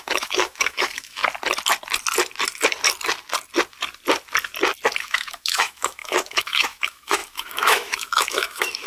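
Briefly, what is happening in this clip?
Close-miked chewing of raw flatfish sashimi, firm and springy flesh: a continuous run of quick wet clicks and smacks.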